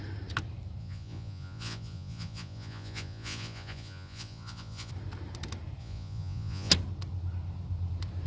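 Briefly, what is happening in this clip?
Scattered small clicks and rattles of a plastic multi-pin wiring-harness connector and its wires being handled.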